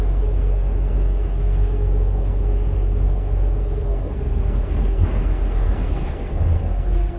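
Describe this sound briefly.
Bus engine and road noise heard from inside the passenger cabin.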